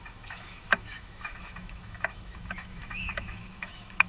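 Distant sharp pops of a football being kicked on an artificial pitch: two clear strikes, one about a second in and another just past two seconds, with fainter ticks between them.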